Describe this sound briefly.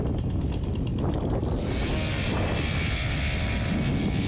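Wind buffeting the microphone, a steady low rumble.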